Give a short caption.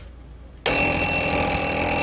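Westclox alarm clock ticking faintly.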